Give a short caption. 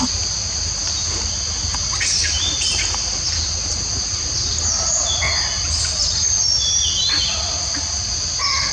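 Forest ambience: a steady high-pitched insect drone, with short bird calls scattered through it.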